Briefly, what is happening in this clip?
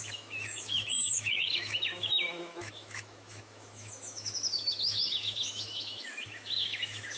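Birds chirping and calling again and again in short, falling phrases, with brief high trills. Faint wet scraping and tapping sounds come from wet cement being packed by hand.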